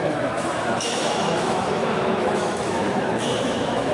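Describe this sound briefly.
Badminton rackets striking a shuttlecock during rallies, sharp hits at irregular intervals that ring in a large echoing hall, over steady background voices.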